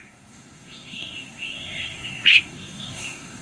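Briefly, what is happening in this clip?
Red-whiskered bulbul singing.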